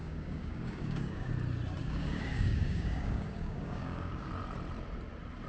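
Motor vehicle engine rumble going by, swelling to its loudest a little under halfway through.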